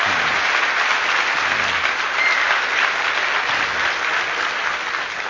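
Audience applauding steadily, with a few voices from the crowd underneath, tapering off slightly near the end.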